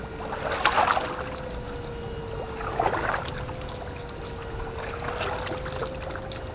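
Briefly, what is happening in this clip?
A steady electric whine from a fish-shocker (PDC 8 FET) runs throughout, wavering slightly in pitch.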